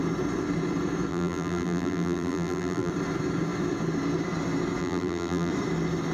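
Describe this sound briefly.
Homemade gas-fired foundry furnace running at full heat while melting aluminium: a loud, unchanging burner roar with a steady low hum in it.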